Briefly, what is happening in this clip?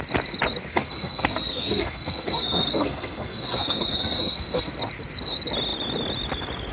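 Boat under way: water slapping against the hull in quick, irregular knocks over wind noise on the microphone.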